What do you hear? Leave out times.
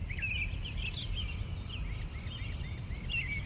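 Birds singing with many short chirps and whistles.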